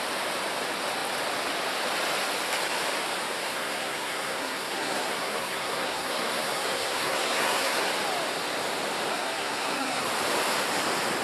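Sea surf breaking and washing over the shallows of a sandy beach: a steady rushing of waves.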